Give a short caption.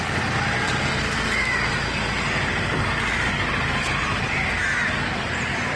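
Street ambience: a vehicle engine running nearby throughout, with crows cawing a few times.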